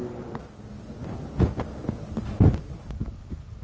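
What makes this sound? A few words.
thump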